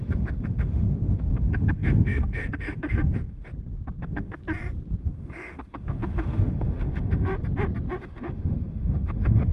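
Duck quacking in fast runs of short notes, with a longer drawn-out call about four and a half seconds in, over heavy wind rumble on the microphone.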